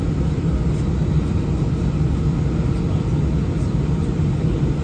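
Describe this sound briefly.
Steady low rumble in the cabin of an Airbus A319 on the ground, its jet engines running at taxi power.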